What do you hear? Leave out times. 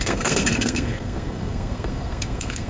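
Small hand tools being picked up and set down on a workbench.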